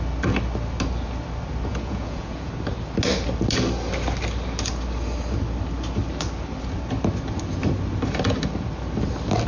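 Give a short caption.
Scattered sharp clicks and taps from an old rotary potentiometer being rocked and bent over on a circuit board to free it for removal.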